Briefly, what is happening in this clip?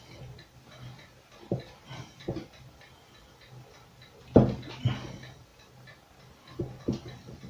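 Kitchen knife cutting caciocavallo cheese into cubes.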